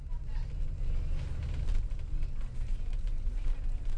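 Steady low rumble of a moving bus's engine and running gear, heard from inside the vehicle.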